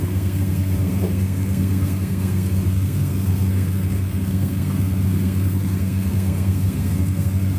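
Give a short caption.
A steady, loud, low machine hum that runs on without a break.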